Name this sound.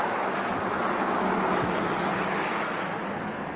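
aircraft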